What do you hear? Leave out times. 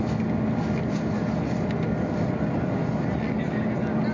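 Cabin noise inside an Airbus A330-243 climbing after takeoff: its Rolls-Royce Trent 700 turbofan engines and the rushing airflow make a steady drone with a low hum throughout.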